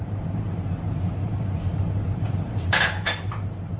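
A metal fork clinking twice against a glass dish of beaten eggs, a sharp ringing chink about two and a half seconds in, over a steady low hum.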